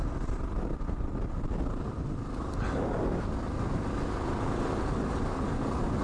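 A 2022 Kawasaki KLR 650's single-cylinder engine running under way off-road through its Lexx MXe slip-on exhaust, mixed with steady wind noise on the microphone. About two and a half seconds in, the engine note swells briefly.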